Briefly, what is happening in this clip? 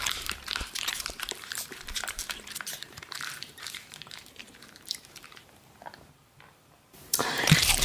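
Thin clear plastic food packaging crinkling and crackling close up as hands handle it, a dense run of crisp snaps.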